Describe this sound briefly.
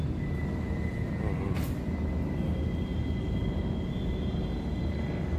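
Steady low rumble of traffic.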